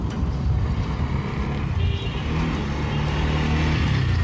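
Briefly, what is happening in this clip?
Indian Railways locomotive's air horn: a short blast.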